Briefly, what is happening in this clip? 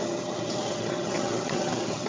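A thick, 20-mil clear protective film is being peeled and stripped off a car's painted quarter panel, giving scattered sharp crackles and snaps of plastic.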